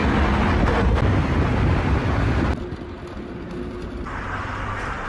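Wind buffeting the microphone and road noise from riding along a road, with gusts about half a second in. The sound cuts off suddenly about halfway through to a much quieter background, then changes again near the end.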